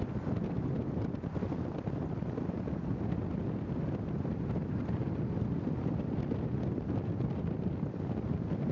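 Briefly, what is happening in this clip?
Steady wind buffeting on the microphone of a camera riding in a moving car, with road noise underneath.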